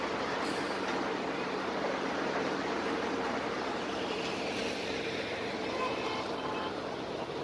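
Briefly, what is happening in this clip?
Asphalt paver's engine running steadily with a continuous hum.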